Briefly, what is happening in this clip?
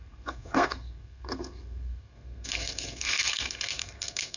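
Hands handling a lubricated latex condom on a banana and its foil wrapper: rustling, rubbing and crinkling.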